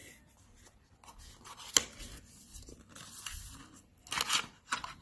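Small paperboard box being opened by hand: the flap and inner tray rustle and scrape, with a sharp click about two seconds in and a louder scraping rustle near the end.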